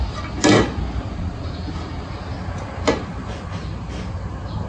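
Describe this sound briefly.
Light taps and clicks of a small plate and pancake being handled on a window sill.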